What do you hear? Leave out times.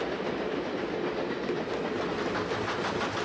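Steam locomotive working hard under load, its exhaust beating steadily as it passes with a train of passenger cars, the car wheels clicking over the rail joints.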